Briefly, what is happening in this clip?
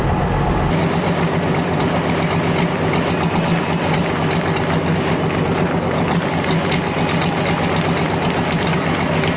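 Diesel engine of a pro stock pulling tractor running steadily at low revs as the tractor rolls slowly along the track.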